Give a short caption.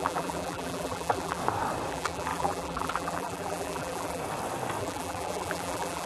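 Pot of beef rice-noodle soup broth at a rolling boil, bubbling steadily, with scattered light clicks.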